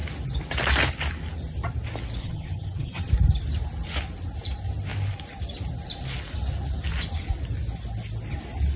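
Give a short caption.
Footsteps crunching on dry leaves and bare soil.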